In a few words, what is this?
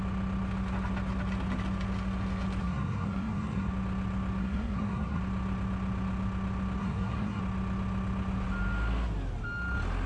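backup alarm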